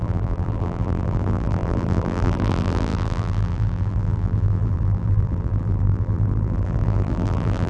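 Small surf breaking and washing up a sandy beach, the wash swelling twice, with a steady low rumble of wind on the microphone.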